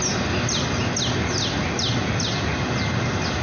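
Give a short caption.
CSX freight train cars rolling past at a distance: a steady, even rumble. Three short bouts of quick, high, falling chirps sound over it.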